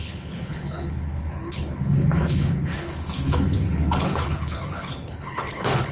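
Low steady hum of a gas burner heating oil in an iron kadai, with scattered light clicks and a sharper knock near the end.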